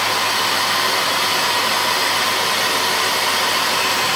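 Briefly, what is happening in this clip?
Toshiba VCP-700S tub vacuum cleaner switched on with a click, its motor quickly spinning up to a steady, loud rushing run.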